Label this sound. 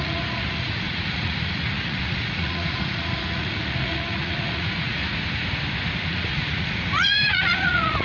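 train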